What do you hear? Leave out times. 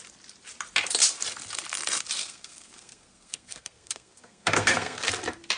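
Slime being pressed, folded and kneaded by hand, giving a run of wet clicks, squelches and small pops.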